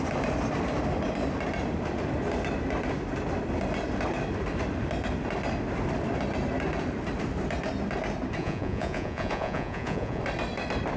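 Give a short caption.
Freight train boxcars rolling past, steel wheels clicking over rail joints again and again over a steady rumble and rattle of the cars.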